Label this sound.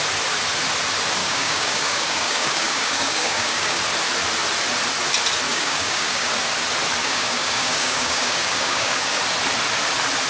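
stream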